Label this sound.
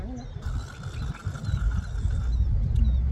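man's voice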